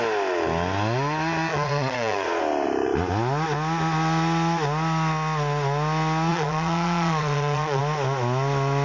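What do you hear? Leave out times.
New West 628 two-stroke chainsaw revving up and dropping back again and again, with longer stretches held at full speed while it cuts through felled sengon logs.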